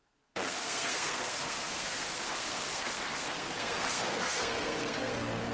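Stock car racing engines at speed, very loud and harsh, starting abruptly about half a second in; near the end a steady engine pitch comes through the noise.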